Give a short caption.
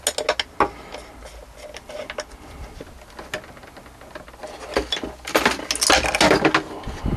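Handling noise from hands and a hand tool working in a bundle of dashboard wiring.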